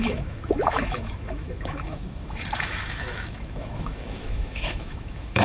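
Water splashing and sloshing in short bursts as a hooked carp is played on a feeder rod. A sharp knock near the end is the loudest sound.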